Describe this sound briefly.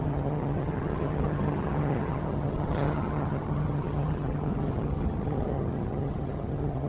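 Street traffic noise: a steady rumble of cars running along the road.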